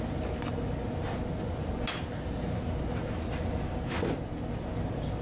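A few sharp knocks and clicks of a sushi knife and hands working on a cutting board, the clearest about a third of the way in and again about three-quarters in, over a steady low background hum.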